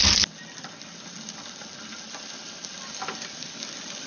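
Rava-coated brinjal slices sizzling in hot oil in a frying pan, cutting off suddenly within the first half second. After that, near silence with a single faint click.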